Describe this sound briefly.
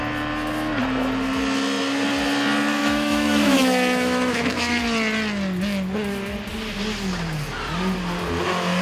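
Citroen C2 hillclimb car's naturally aspirated 1.6-litre inline-four revving hard. The pitch climbs and drops again and again with gear changes and braking for corners.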